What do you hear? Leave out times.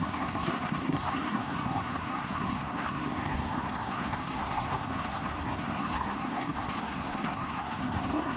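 Mountain stream water pouring over boulders in a small cascade, a steady splashing flow with no change in level.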